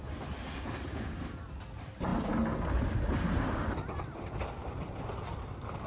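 Crawler excavator demolishing a building: its engine running under the crash and scrape of sheet metal and rubble, getting louder about two seconds in.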